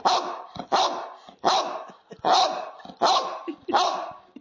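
White-and-tan bulldog-type dog barking over and over at close range, about one bark every three-quarters of a second, each bark starting sharply and trailing off. The dog is barking for attention, demanding cuddles.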